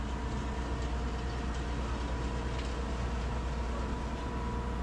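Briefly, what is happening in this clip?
57-metre Alliance concrete boom pump running: a steady diesel engine drone with a constant whine from its hydraulics.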